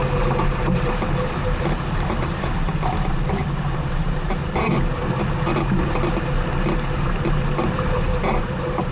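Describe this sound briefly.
Water rushing along the hull of a small sailboat under sail, with wind on the microphone and a few sharp knocks from the boat.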